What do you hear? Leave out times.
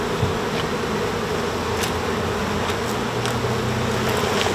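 Honeybees buzzing around an open hive, a steady hum.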